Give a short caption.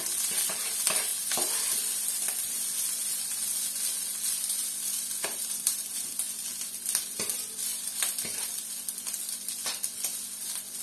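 Cold cooked white rice sizzling as it fries in a non-stick frying pan, turned and scraped with a wooden spatula.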